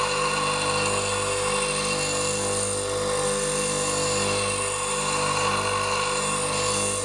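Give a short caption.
Bench grinder running with a steady motor hum while the edge of a scissor blade is ground against its wheel. The hiss of steel on the stone rises and falls as the blade is worked along the wheel.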